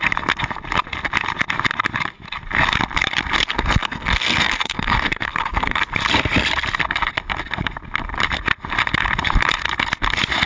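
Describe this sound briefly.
A loosely strapped GoPro rubbing and knocking against a dog's fur and body as the dog moves, a dense run of rapid scrapes and clicks that eases briefly a few times.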